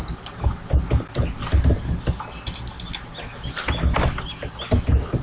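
Irregular soft thumps and clicks from a computer keyboard and mouse being worked close to the microphone, about two to three a second.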